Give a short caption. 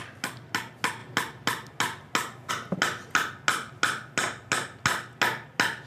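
Hammer driving nails into the wooden stock of a homemade slingshot rifle, fixing the glued slingshot fork in place.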